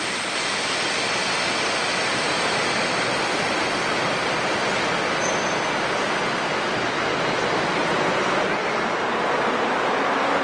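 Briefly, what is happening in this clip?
Polish EU07 electric locomotive hauling passenger coaches slowly alongside a platform, heard under a loud, steady hiss.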